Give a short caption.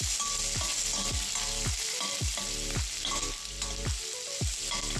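Onions and garlic sizzling as they sauté in oil in a stainless steel pot, with a metal spoon scraping and clinking against the pan as they are stirred.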